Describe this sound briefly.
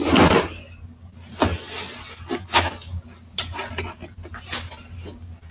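Rustling, bumps and clicks of a phone or webcam being handled close to its microphone, with a couple of brief murmured vocal sounds.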